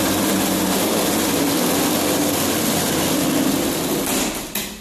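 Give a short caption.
Hard plastic wheels of a toddler's ride-on toy car rolling across a tiled floor, a steady rumbling rattle.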